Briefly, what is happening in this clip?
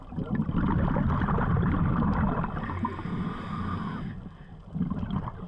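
Scuba regulator exhalations heard underwater.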